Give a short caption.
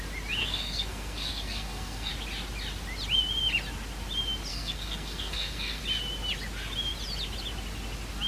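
Male oriental magpie-robin singing.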